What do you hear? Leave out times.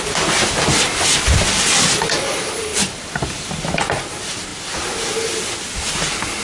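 Hands rubbing and pressing on a person's shoulders through a knitted sweater: faint rustling of cloth and skin, with a few scattered sharp clicks and taps.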